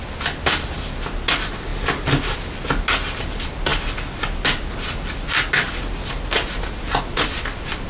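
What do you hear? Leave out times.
Tarot cards being shuffled by hand: irregular soft card clicks and slaps.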